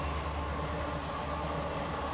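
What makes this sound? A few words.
diesel locomotive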